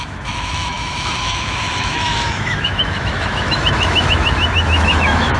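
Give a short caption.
White cockatoos squabbling on a wire.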